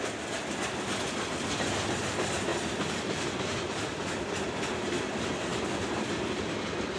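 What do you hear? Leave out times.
A long mixed freight train's cars (boxcars, tank cars and covered hoppers) rolling past on the rails: a steady rumble with the wheels clicking repeatedly over the track.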